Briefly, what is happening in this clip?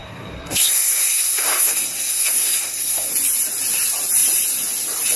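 A low machine hum.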